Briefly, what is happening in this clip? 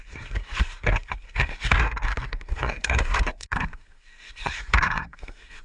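A pickerel flopping and thrashing on the ice right by the microphone.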